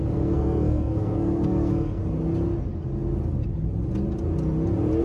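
Dodge Ram 1500's 5.7-litre Hemi V8 heard from inside the cab, revving up and down as the truck slides in the snow; the engine note drops about three seconds in and climbs again near the end.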